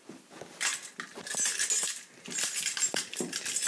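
Irregular bursts of crinkly rustling and clinking as something is handled close by.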